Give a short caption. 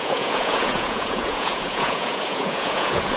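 Shallow flowing water splashing and sloshing as a person wades across a stream.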